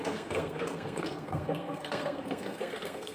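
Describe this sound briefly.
Old engine coolant draining out of the drain-bolt hole of a Honda CB150R's liquid-cooled engine: a thin stream splashing into a container below, with a few sharp clicks and knocks.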